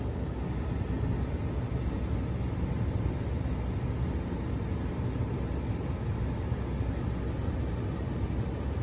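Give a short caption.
Istobal M'Start rollover car wash running over the car, heard from inside the cabin: a steady rushing machine noise.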